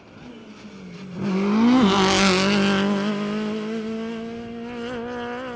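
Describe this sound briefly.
Rally car engines at full throttle passing at speed, revving up through the gears with a dip in pitch at each shift.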